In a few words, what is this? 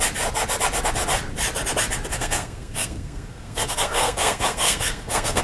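paintbrush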